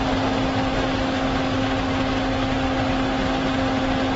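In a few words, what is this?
hum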